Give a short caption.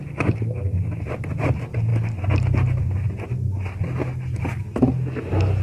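Cardboard box being opened by hand: scraping, rustling and crinkling of the cardboard flaps and seal label.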